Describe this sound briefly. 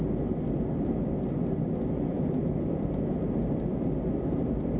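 Airbus A320 jet engines at takeoff thrust heard from inside the cabin: a loud, steady, deep roar through the takeoff run, liftoff and initial climb, with a faint steady whine above it.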